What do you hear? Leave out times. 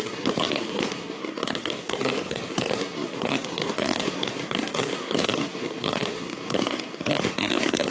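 Aerial fireworks display.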